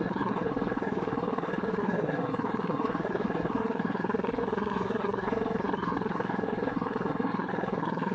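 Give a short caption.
A 79cc Predator single-cylinder four-stroke engine on a motorized bike runs steadily under throttle while riding.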